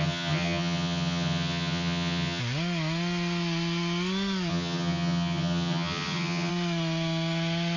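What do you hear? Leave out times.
Stihl MS 462 two-stroke chainsaw cutting through a thick tree trunk. Its pitch dips and recovers again and again as the chain bogs under load in the cut.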